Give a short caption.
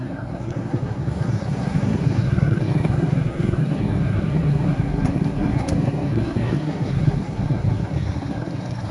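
Motorcycle engine running as it is ridden through street traffic, heard from the seat.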